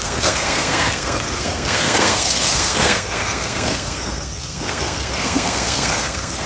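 Water sprinkling from a watering can's rose onto leafy seedlings and the soil in plastic nursery bags: a soft, even patter of spray that swells and eases.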